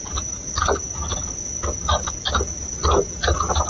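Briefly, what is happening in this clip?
Fast, irregular typing on a Lapcare USB keyboard: faint key clicks in quick runs with short pauses between them.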